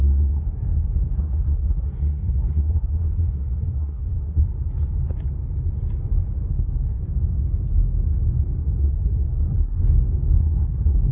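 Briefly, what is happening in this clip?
Low road and engine rumble heard from inside a moving car's cabin.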